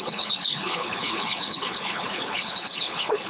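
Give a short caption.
Bird chirps.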